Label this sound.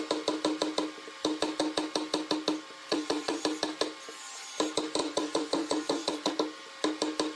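chisel and mallet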